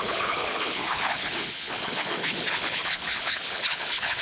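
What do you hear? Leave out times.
Compressed-air blow gun on an air hose, blasting a continuous loud hiss of air to blow dust off a tractor's rear hydraulic remote couplers and hitch.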